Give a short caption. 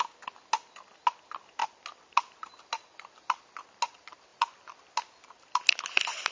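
A pony's hooves clip-clopping at a walk on a paved path.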